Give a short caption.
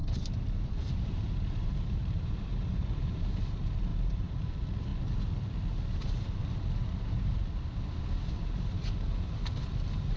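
2018 Toyota Corolla LE's four-cylinder engine running under way, with steady low engine and road rumble. The engine note rises and falls a couple of times as the car speeds up and eases off.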